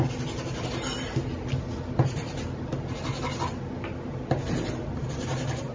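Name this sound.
pencil on paper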